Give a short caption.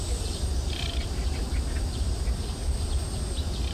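Outdoor park ambience: a steady low rumble with a few short bird chirps.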